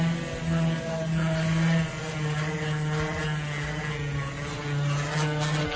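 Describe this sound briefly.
Electric random orbital sander running against a truck's metal bumper, sanding it down for paint, its motor tone shifting a little as it is pressed and moved over the surface.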